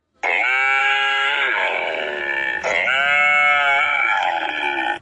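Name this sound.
calf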